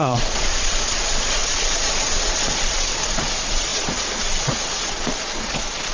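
Steady hiss of rushing water from the waterfall stream, with soft footsteps on the path about every two-thirds of a second; a short falling hum of a person's voice at the very start.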